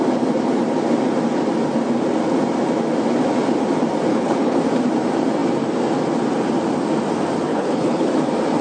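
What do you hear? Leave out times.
Steady, even cabin drone of a Beechcraft King Air 300's twin turboprop engines and propellers on final approach.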